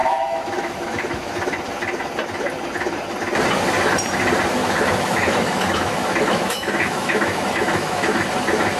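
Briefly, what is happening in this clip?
Small 2 ft gauge narrow-gauge steam locomotives hissing steam.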